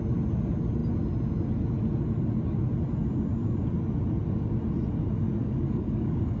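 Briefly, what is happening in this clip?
Steady cabin noise of a Boeing 737-900ER on descent: the low rush of airflow and its two CFM56 turbofans.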